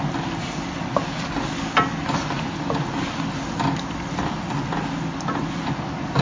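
Wooden spoon stirring a chunky chicken and vegetable stew in an enameled cast-iron Dutch oven, with a few light knocks against the pot and a louder cluster near the end, over a steady low hum.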